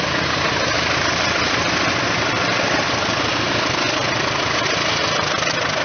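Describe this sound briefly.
Diesel-electric locomotive hauling a passenger train, its engine running steadily and growing louder as it approaches and draws level.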